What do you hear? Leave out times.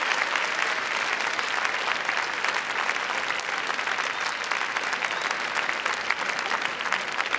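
Large crowd applauding steadily.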